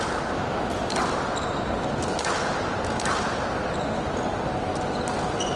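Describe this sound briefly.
Squash rally.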